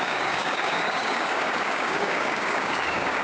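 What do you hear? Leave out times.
Large arena audience giving an ovation: dense, steady applause that holds at the same level throughout.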